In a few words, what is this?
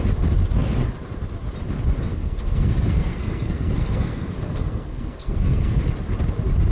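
wind, starting pistol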